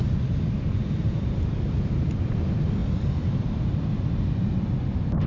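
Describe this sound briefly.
Steady low outdoor rumble of wind buffeting the microphone.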